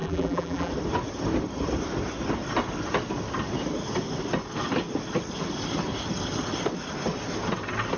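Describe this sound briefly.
Freight train cars rolling past close by: steel wheels clicking over the rail joints above a steady rumble.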